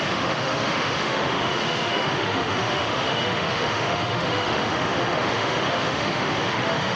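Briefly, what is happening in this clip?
Twin MiG-21 turbojet engines of the Big Wind fire-fighting vehicle running at steady power as a continuous jet roar, with a faint, steady high whine on top. Water is being injected into their exhaust stream to blow out a fire.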